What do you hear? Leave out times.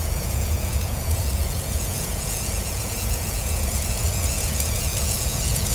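A 1/12-scale RC Toyota FJ45 pickup crawling over loose river pebbles: its small electric motor and gears whine while the stones clatter and crunch under the tyres.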